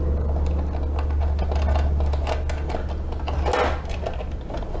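Light clicking and rattling of hard plastic fairing parts and small hardware being handled as a bolt, washer and nut are fitted by hand onto a motorcycle lower-fairing vent. One sharp knock comes about three and a half seconds in.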